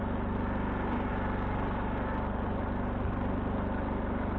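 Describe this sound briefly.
1974 John Deere 140 H3 garden tractor's engine running steadily at an even speed.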